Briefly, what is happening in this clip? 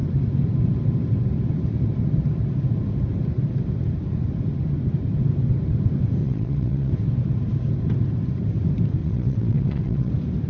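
Airbus A330-300 cabin noise on approach: the engines and airflow make a steady low rumble heard from inside the passenger cabin, with a faint thin whine above it.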